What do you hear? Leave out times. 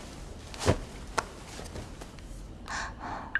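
A woman's nervous breathing and gasps, with a few sharp knocks and thumps between them.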